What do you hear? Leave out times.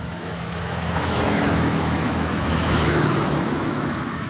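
A motor vehicle passing by.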